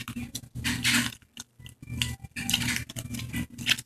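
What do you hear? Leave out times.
Plastic sauce packet crinkling in the hands as it is squeezed and worked, in a run of irregular crackles.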